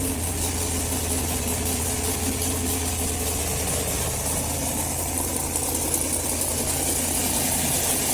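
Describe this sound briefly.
Dart Big M 540 cubic-inch big-block Chevy V8, fuel-injected with a Holley HP EFI system and running on E85, idling steadily during its first start-up runs.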